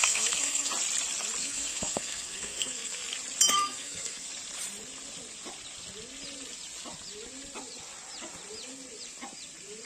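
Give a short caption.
Fish pieces sizzling as they fry in hot oil in a metal kadai.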